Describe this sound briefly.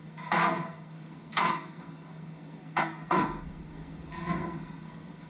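Sharp wooden knocks, five of them at irregular intervals, from a knife and a small wooden cutting board being handled and set down on a wooden worktop. A steady low hum runs underneath.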